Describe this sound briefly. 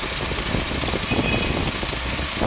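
Heavy diesel truck engine idling steadily, heard from inside a truck cab, with a few brief louder swells.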